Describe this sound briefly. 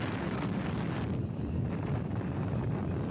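Wind rushing over the microphone of a camera riding on a moving vehicle, over the vehicle's running and road noise. It is loud and steady.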